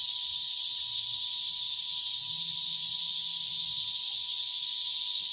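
Cicadas buzzing in a dense, steady chorus, the loudest sound, with a faint steady whine underneath.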